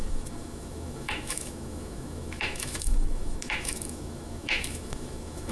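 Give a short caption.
Irregular clicks and light knocks of kitchen utensils and dishes being handled, some coming in quick pairs.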